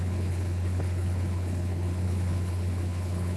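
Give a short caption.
A motorboat's engine running steadily at cruising speed, a loud, unchanging low drone, with water rushing past the hull.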